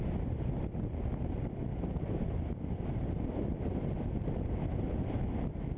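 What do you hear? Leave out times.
Steady wind rush buffeting an action camera's microphone, mixed with the running of a Yamaha DragStar Classic's V-twin engine at constant cruising speed.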